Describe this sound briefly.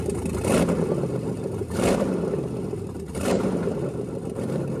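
Overhauled 2000 Corvette 5.7-litre LS1 V8 with a TSP Madd Max camshaft running on an engine test stand. It idles.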